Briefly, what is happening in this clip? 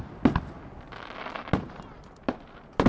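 Aerial fireworks shells bursting in a steady series of sharp bangs, each trailing off in an echo.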